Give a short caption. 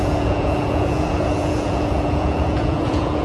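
Inside a Kawasaki–CRRC Qingdao Sifang CT251 metro train running at speed through a tunnel: a steady rumble and rush of wheels and air, with one constant hum held throughout.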